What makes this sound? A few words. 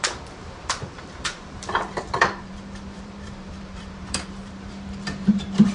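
drill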